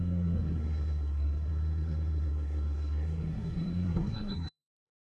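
Mercedes-AMG G63's twin-turbo V8 pulling at a low, steady engine speed of about 1200 rpm in low range, a deep drone as it crawls up a steep incline. It shifts slightly in pitch a little after three seconds and cuts off suddenly near the end.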